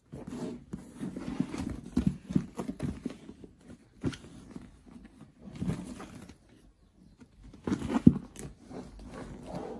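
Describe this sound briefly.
Stiff coated-canvas duffle bag being handled: irregular rubbing, crumpling and rustling of the canvas and leather, with a few sharp knocks.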